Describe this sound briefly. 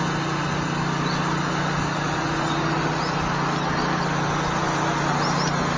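Steady low engine hum running throughout.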